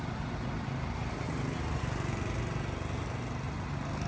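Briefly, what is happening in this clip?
Go-kart engines running steadily as karts drive around the track, a continuous small-engine drone.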